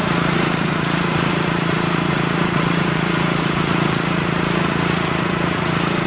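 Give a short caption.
An engine running steadily at one speed.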